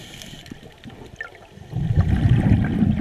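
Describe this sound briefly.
Scuba diver breathing through a regulator underwater.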